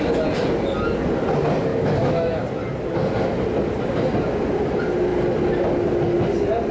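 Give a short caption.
Inside a Rinkai Line 70-000 series electric commuter train running slowly over station points: wheels clatter on the rail joints under a steady rumble.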